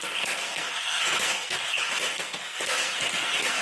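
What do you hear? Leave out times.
Small die-cast toy cars running on a plastic race-set track: a steady rattling clatter with many sharp, irregular clicks.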